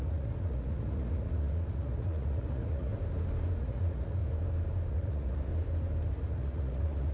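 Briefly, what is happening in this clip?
MAN LE280B 4x4 truck's diesel engine and tyres on a wet road making a steady low drone while cruising.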